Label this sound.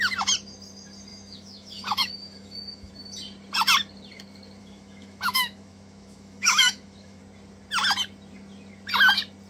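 parrot chick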